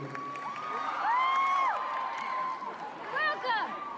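Concert crowd cheering and screaming, with several long high-pitched sustained screams; the loudest comes about one and a half seconds in, and shorter wavering shrieks follow near the end.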